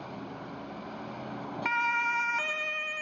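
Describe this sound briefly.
German fire engines' two-tone sirens (Martinshorn) alternating between two pitches over diesel truck engine noise.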